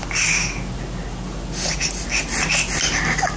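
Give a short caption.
A toothless baby gumming and sucking on a banana: breathy mouth noises and wet smacks.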